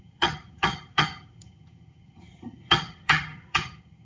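A toddler tapping a raw egg against a hard surface to crack its shell: six sharp knocks in two quick groups of three, the second group louder.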